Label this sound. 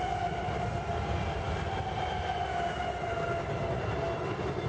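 freight train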